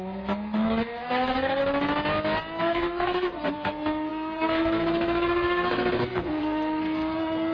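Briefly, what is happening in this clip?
Race car engine heard from inside the cockpit, accelerating hard and loud. Its pitch climbs through the gears and drops sharply at each upshift.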